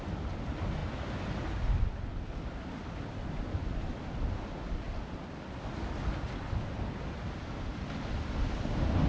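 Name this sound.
sea waves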